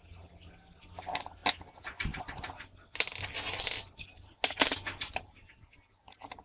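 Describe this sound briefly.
Loose steel parts of a homemade bench vise clinking and scraping as they are set down and slid into place on its steel base plate. There are scattered sharp metallic clinks and a couple of longer scrapes.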